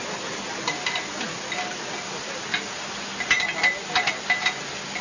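Steel parts and tools clinking together during bolt-connecting work on steel mesh and supports: a few scattered metallic clinks, then a quick run of sharper, ringing clinks about two thirds of the way through. A steady hiss runs underneath.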